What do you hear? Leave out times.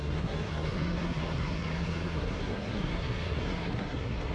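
Motorcycle engine running on the move, its pitch climbing slowly and dropping back several times as the revs change.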